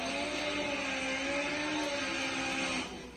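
Top Fuel nitro drag motorcycle engine held at high revs during a smoky burnout, its pitch rising slightly and then holding steady before it drops away about two and a half seconds in.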